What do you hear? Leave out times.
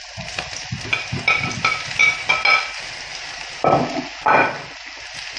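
Boiled potato slices frying in a pan of onions and hot oil, with a steady sizzle.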